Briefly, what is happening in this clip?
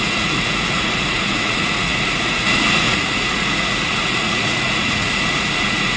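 Coast Guard rescue helicopter's turbine engines and rotor running steadily, heard from inside the cabin, with a steady high whine over a dense rushing noise.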